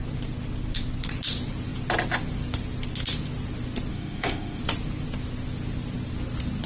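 Scattered small plastic clicks and taps from fingers handling and prying at a part of a Plantronics Voyager Edge Bluetooth headset during disassembly, a quick cluster about a second in and a few single clicks later.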